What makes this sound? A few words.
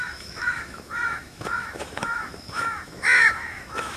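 crow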